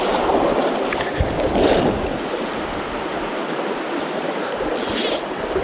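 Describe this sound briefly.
Mountain river water flowing steadily, with wind on the microphone.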